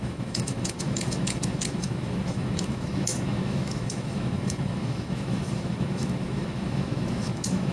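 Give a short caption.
Civivi Vision FG folding knife handled while oil is worked into its pivot and lock: scattered small, sharp metal clicks.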